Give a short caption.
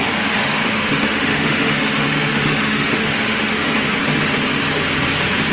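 Diesel generator set on a rubber-tyred gantry crane running steadily, a constant low engine drone, while the crane's electric hoist works a suspended steel block.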